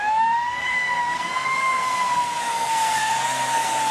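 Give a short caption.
Fire engine siren slowly winding down.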